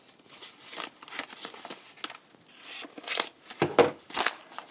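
Hands working open a tightly wrapped mail parcel: the packaging rustles and crinkles, with a louder spell of crackling and a knock about three to four seconds in.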